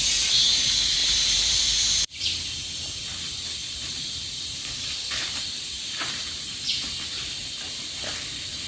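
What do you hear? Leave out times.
Forest insects making a steady high hiss.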